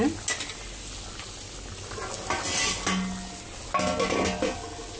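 A metal ladle stirring a pot of simmering curry, scraping and clinking against the metal pot, with a few sharp knocks and a brief ringing clatter about three and a half seconds in.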